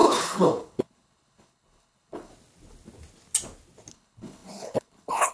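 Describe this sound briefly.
Baby vocalizing: a few short sounds.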